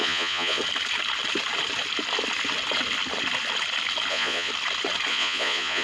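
Muddy water pouring steadily down a cut in a mud bank and splashing into a woven basket fish trap, with many small crackling splashes.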